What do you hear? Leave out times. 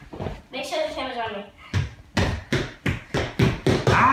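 Knocks and clatters of Heelys roller shoes on a hard floor as a child skates and stumbles, with voices calling out without words.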